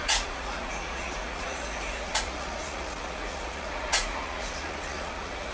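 Three short, sharp metallic clicks, a couple of seconds apart, the first the loudest, as small lead jigs are hung on stainless steel wires strung across a metal baking pan. A steady low hum runs underneath.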